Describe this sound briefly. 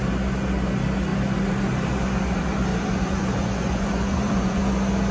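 Steady machinery hum and ventilation noise of a ship's engine room, with a constant low drone.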